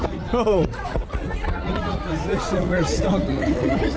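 Several young men's voices talking and calling out over one another in a loud, unintelligible jumble of chatter.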